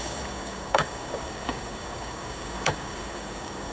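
Two sharp clicks about two seconds apart, with a couple of softer ticks between them, over a faint steady background hiss.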